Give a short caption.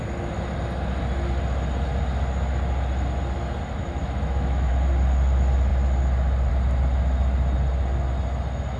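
Diesel switcher locomotive's engine running with a steady, deep rumble as it moves slowly through a rail yard. The rumble swells a few times and eases again.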